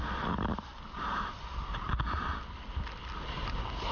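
Surfer's arms paddling a surfboard through seawater: repeated splashing and swishing strokes about once a second, over a low wind rumble on the microphone.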